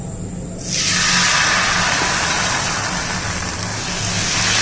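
Ragi dosa batter sizzling as it hits a hot dosa tawa: a steady hiss starts suddenly about a second in and carries on while the batter is spread with the ladle.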